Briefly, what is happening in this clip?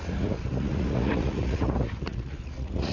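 Wind rushing over the camera microphone and knobby tyres rolling over dirt as an Orange P7 chromoly steel hardtail mountain bike descends singletrack at speed. Short knocks and rattles come through as the bike hits bumps.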